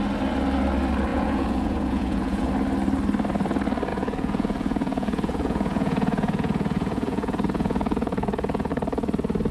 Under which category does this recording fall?
Soundscapes > Urban